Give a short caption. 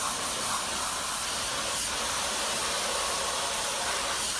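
Pressure washer spraying a high-pressure jet of water onto a boiled ram skull on concrete.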